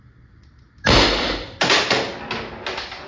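A single sharp shot from a Salt Supply S2 CO2 less-lethal launcher firing a salt kinetic round through a chronograph, about a second in, ringing off in the room. It is followed by a weaker knock under a second later and a few fainter clatters.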